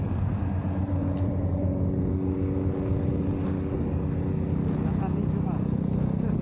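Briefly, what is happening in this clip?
BMW F 850 GS parallel-twin motorcycle engine heard from the rider's seat, accelerating through the gears.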